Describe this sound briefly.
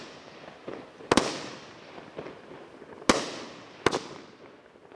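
Cutting Edge Fireworks 'Gunsmoke' multi-shot fireworks cake firing shot after shot.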